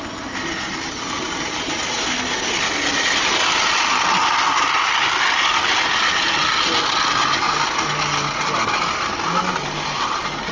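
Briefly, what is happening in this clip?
A 16mm-scale coal-fired live-steam model train running on a garden railway.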